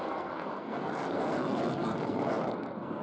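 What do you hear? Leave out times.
RAF Eurofighter Typhoon's twin EJ200 turbofans running in afterburner during a display pass.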